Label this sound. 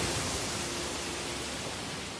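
rushing noise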